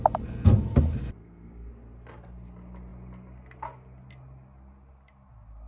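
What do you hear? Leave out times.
A saucepan with a glass lid is set onto a refrigerator shelf: several quick metal-and-glass clinks, the lid briefly ringing.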